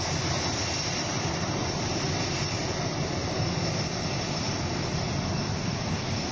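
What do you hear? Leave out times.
Boeing 737-500's twin CFM56-3 jet engines running at high power as it rolls down a wet runway.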